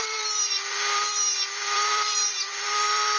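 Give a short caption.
A small high-speed rotary tool with a cutoff wheel runs with a steady high whine while it sharpens the teeth of a steel bow saw blade.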